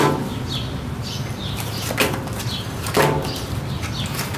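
Playing cards slapped down onto a glass tabletop: four sharp slaps, the loudest just after the start and the others about two, three and four and a half seconds in, with lighter card flicks between.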